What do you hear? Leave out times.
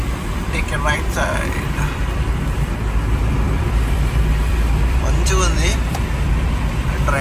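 Car cabin noise while driving.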